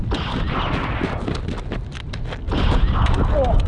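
Duel gunfire: a rapid string of sharp gunshot cracks in two noisy bursts, the first about half a second in and the second near three seconds. A short vocal cry follows near the end.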